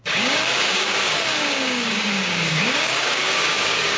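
A three-function rotary hammer drill's brushed motor switches on about a third of a second in and runs steadily at full speed, with a faint tone that rises quickly and then sinks slowly in pitch, twice. The drill is being test-run on freshly filed and reseated carbon brushes.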